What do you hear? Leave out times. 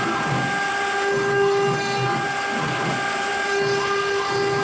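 CNC router spindle running at speed, a steady high whine, as its bit carves a signature into a wood board.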